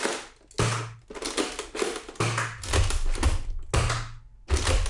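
Nerf Zombie Strike Ripchain dart blaster being primed and fired over and over: five sharp plastic clacks and pops about a second apart. From about halfway, the slide and the belt of darts rattle between the shots.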